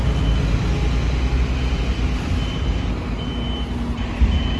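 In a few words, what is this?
bus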